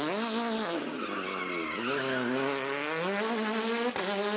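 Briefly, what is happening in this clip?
Hyundai i20 WRC rally car's turbocharged 1.6-litre four-cylinder revving up and down hard as it slides through tight turns, with tyres squealing.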